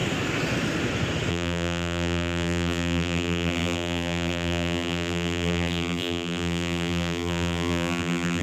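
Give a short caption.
Dense city traffic heard from the back of a motorcycle: engines running steadily, broken by a few short vehicle horn toots.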